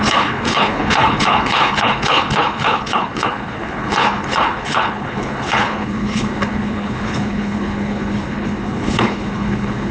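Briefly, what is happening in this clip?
Chef's knife cutting eggplant and fish cake on a wooden cutting board.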